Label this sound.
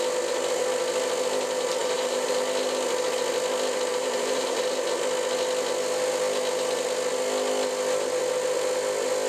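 electric motor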